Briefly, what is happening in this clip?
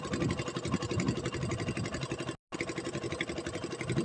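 A small fishing boat's engine running steadily as the boat moves across the water.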